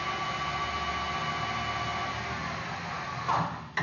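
Microweily 16S gap-bed lathe running with a steady gear whine over a rushing noise. Near the end it winds down and stops with a knock and a sharper click.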